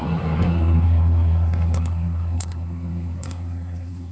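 A deep, steady rumble that swells about a second in and then slowly fades, with a few scattered computer keyboard keystrokes as a number is typed.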